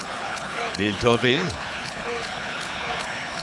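A man's voice, the match commentator, speaks briefly about half a second in, over a steady hum of stadium crowd noise.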